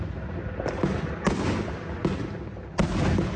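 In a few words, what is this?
fireworks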